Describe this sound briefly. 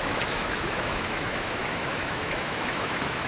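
Steady rush of a river flowing over shallows.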